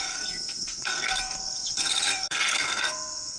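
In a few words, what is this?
sizzling oil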